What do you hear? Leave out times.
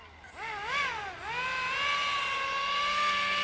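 Pro Boat Aerotrooper RC airboat's brushless motor and air propeller whining, the pitch rising and falling over and over as it revs up and down.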